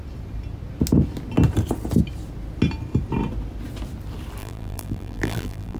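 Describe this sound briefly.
Hands kneading and squeezing soft pink slime with powdered makeup worked into it: a steady run of small sticky clicks and squelches, with louder clusters of clicks now and then.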